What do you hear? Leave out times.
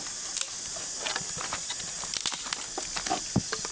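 Dry sticks and twigs snapping and clattering as firewood is broken and gathered by hand.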